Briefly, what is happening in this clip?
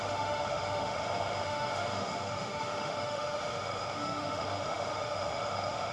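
Electric sugarcane juice machine running steadily, its motor humming as a stalk of sugarcane is fed in and crushed between its rollers.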